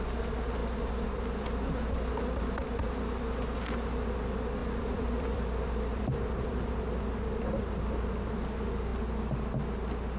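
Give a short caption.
Honeybees buzzing steadily around an opened hive, a dense hum of many bees, with a few sharp knocks.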